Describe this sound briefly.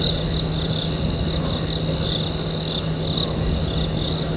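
Crickets calling in a steady, high, pulsing trill, with a constant low hum beneath.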